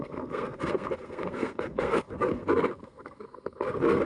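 A fabric backpack being rummaged through by hand: a run of short, irregular rustles and scrapes as its pouches and contents are handled, growing quieter about three seconds in.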